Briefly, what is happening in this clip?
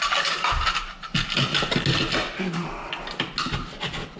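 Irregular clicking and rattling of plastic wall-plate parts being handled and pushed into a drywall cutout, as a recessed cable pass-through plate and its mounting box are fitted.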